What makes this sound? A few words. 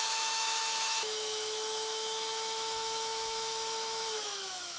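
belt sander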